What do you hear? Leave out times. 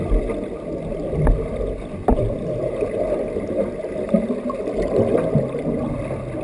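Muffled underwater water noise: an uneven low rumble and sloshing heard through a waterproof action-camera housing.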